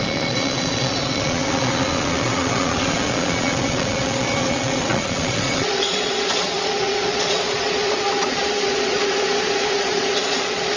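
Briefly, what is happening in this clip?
CNC beam drilling machine running and drilling steel: a steady motor and spindle whine over a noisy mechanical hiss, with scattered small clicks.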